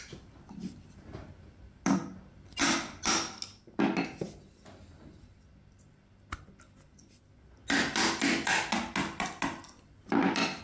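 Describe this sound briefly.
A screwdriver knocks against the brass primer from inside a plastic 16-gauge shotgun shell to drive the primer out.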